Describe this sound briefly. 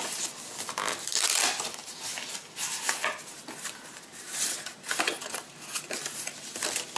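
Paper pages of a handmade ledger-style journal being turned and handled by hand: irregular rustling and rubbing of paper.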